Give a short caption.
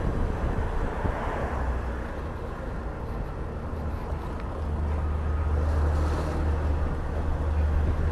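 Motor scooter being ridden along a street: engine running under a steady low rumble of wind and road noise.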